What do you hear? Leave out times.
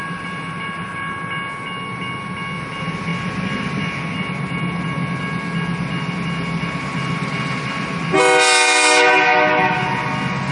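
Diesel freight locomotive approaching.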